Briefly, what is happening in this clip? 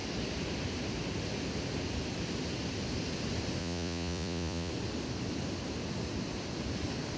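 Ocean surf breaking on the shore, a steady rushing wash that swells and eases gently.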